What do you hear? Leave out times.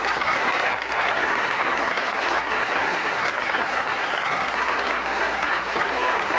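A large audience applauding steadily, an ovation at the close of a speech.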